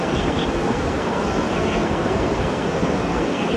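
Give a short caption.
Shallow river riffle: a steady rush of water flowing over rocks.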